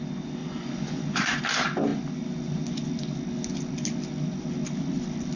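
Small metal RC parts clicking and clinking in the fingers as a ball stud is unscrewed from a servo horn: two sharp clicks about a second in, then faint scattered ticks.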